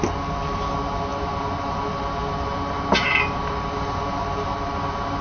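Steady low hum of running bench equipment with a faint steady whine, broken by two sharp clicks: one just after the start and a louder one about two and a half seconds in.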